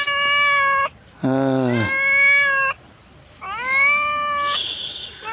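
Siamese cat meowing over and over: a string of long, drawn-out meows with short pauses between them.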